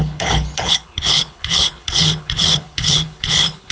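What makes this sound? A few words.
file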